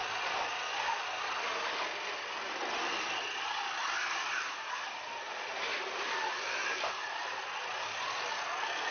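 1:32 scale slot cars lapping a plastic track, their small electric motors whining and rising and falling in pitch as they speed up and brake, with a few sharp clicks.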